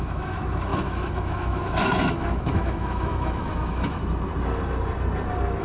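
Aircraft tug driving across a concrete apron: a steady low rumble, with a louder clatter about one and a half seconds in.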